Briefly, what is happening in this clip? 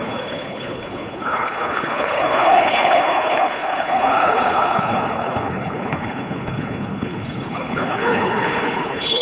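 A basketball bouncing on a hardwood-style gym court with shoe and play noise, while players and spectators shout and call out in a large echoing sports hall.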